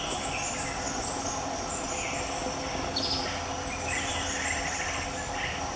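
Forest ambience: birds chirping and calling over a steady insect hum.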